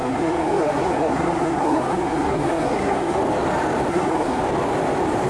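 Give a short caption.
Steady, loud running noise heard inside a moving MRT train carriage: an even rumble of wheels on rails and the train's running gear.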